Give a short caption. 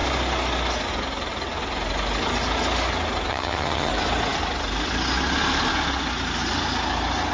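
Caterpillar 950C wheel loader's diesel engine running with a deep rumble, its loudness swelling and easing several times.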